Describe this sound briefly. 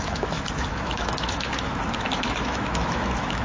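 Mute swans feeding at the water's surface: a rapid scatter of small splashes, drips and clicks as their bills dip and dabble in the water, over a steady low background rumble.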